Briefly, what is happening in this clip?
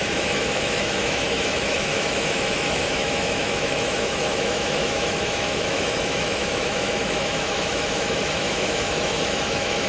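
Steady drone of idling engines with a faint constant whine, unchanging throughout.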